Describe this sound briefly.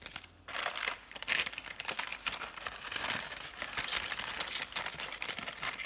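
Paper leaflet and plastic packaging crinkling and rustling as they are handled, with many small crackles and clicks and a couple of brief lulls.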